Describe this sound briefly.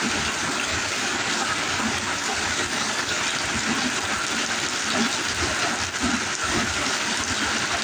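Heavy rain pouring down steadily onto a flooded yard and puddles: an even, continuous hiss that does not let up.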